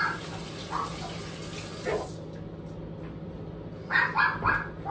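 Kitchen tap running, then shut off a little over two seconds in, while a dog barks: a few single barks, then a quick run of four barks near the end.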